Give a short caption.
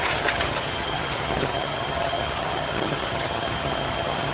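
Steady, high-pitched drone of insects in tropical forest, unbroken throughout, with a few brief sharp clicks.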